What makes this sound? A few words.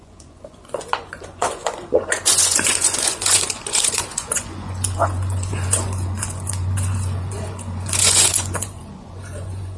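plastic wrapper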